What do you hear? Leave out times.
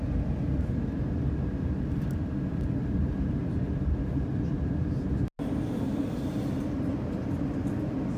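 Steady low cabin rumble of an Airbus A350-900 with its Rolls-Royce Trent XWB engines and air system running on the ground.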